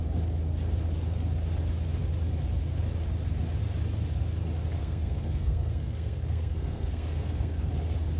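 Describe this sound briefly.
Car driving on a wet road in rain, heard from inside the cabin: a steady low drone of engine and road noise, with the hiss of tyres on water and rain on the car.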